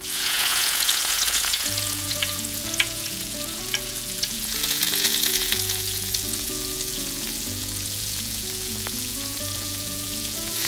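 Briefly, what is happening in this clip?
Battered egg pieces frying in hot oil in a tiny steel kadai.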